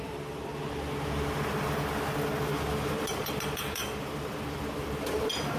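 A metal spatula and a glass bowl clink and tap against a flat-top griddle, a quick run of sharp clicks a little under halfway through and two more near the end, over a steady low hum and hiss.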